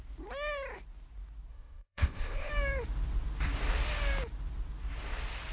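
Domestic cat meowing three times, each meow rising and then falling in pitch, the third fainter. A loud hiss runs under the later two meows.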